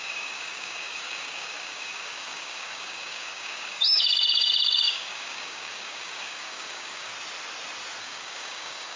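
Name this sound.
songbird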